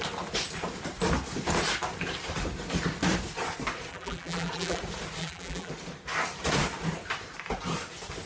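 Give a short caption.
French bulldog tearing and scratching at a cardboard box from inside it: cardboard ripping, crumpling and scraping in irregular bursts, mixed with the dog's own vocal noises.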